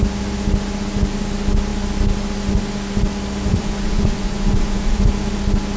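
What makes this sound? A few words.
hum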